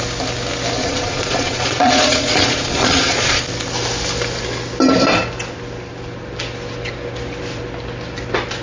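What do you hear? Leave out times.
Gizzards in sauce sizzling in an enamelled Dutch oven while a spoon stirs them, with scrapes and knocks of the spoon against the pot.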